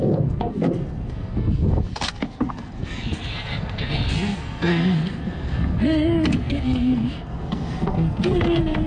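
Rear swing doors of a semi-trailer being closed and latched: a string of sharp metal clanks and knocks from the doors, their hold-back hooks and lock bars, with a few drawn-out pitched sounds in between.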